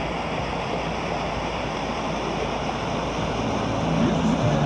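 Steady rushing of floodwater pouring over a submerged road bridge. Near the end, a low humming sound with several pitched tones comes in over it.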